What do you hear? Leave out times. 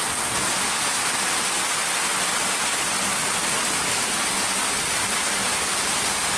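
Heavy rain pouring steadily onto a street.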